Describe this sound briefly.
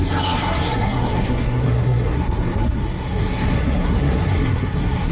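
Freight train hauled by a CC206 diesel-electric locomotive passing: the locomotive's engine running low and steady.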